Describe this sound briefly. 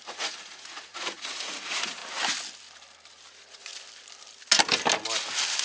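Dry leaves from a mouse nest crinkling and rustling in irregular bursts as they are pulled out by hand from around a snowmobile's muffler.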